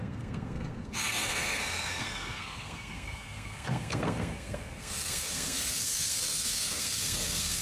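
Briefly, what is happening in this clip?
Small narrow-gauge steam tank locomotive moving off slowly, its cylinder drain cocks venting steam in loud hissing blasts.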